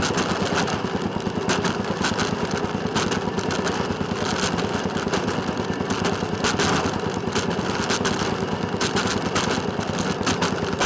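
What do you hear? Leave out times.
Small engine of a railroad motorcar running steadily with a fast, even firing beat as it travels down the track.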